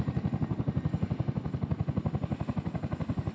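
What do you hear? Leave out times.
Two CH-47 Chinook tandem-rotor helicopters coming in low and landing, their rotor blades beating rapidly.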